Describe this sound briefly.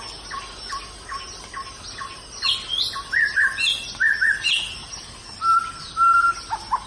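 Birds chirping and warbling in several bursts of calls, over a steady high-pitched hum.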